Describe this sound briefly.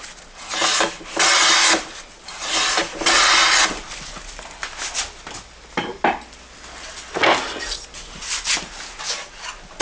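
Hand plane taking shavings off a wooden part.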